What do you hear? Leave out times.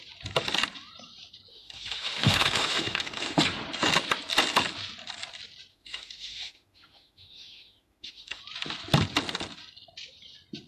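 Dry lumps of sand-and-cement mix crushed and crumbled by hand, a gritty crackling in repeated bursts, with grains and powder pouring into a plastic basin.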